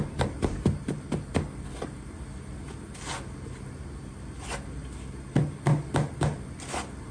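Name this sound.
food breading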